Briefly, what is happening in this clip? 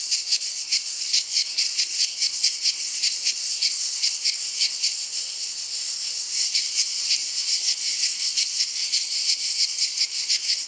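Cicadas singing: a continuous, high-pitched chorus made of rapid pulses.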